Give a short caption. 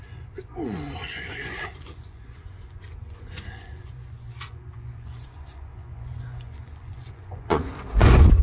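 Scattered knocks and clatter of gear being shifted in a cargo van.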